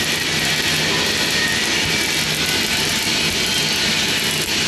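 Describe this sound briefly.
Electric arc welding on steel plate: the arc gives a steady, continuous crackling hiss with no breaks.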